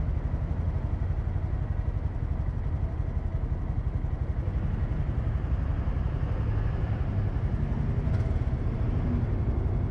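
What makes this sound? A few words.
motorcycle engine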